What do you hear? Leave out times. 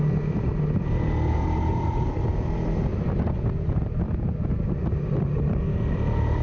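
Suzuki SV650S's V-twin engine running while the motorcycle is ridden, with steady wind rush over the microphone. The engine note shifts in pitch a few times.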